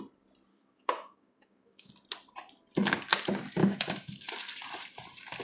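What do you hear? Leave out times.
Hands opening a small cardboard figure box wrapped in thin clear plastic: a few scattered scrapes and taps.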